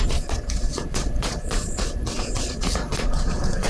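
Tarot cards being shuffled by hand: a run of irregular soft clicks and slaps as the cards slide over one another, about three a second.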